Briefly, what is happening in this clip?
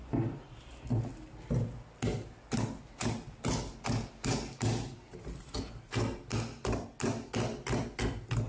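Metal wire whisk beating thick cake batter in a glass bowl.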